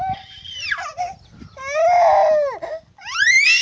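A toddler crying out in loud, high-pitched wails: short softer sounds at first, a long cry about two seconds in, then a rising, squealing cry near the end.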